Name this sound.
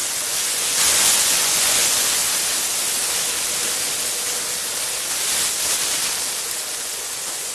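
frying meat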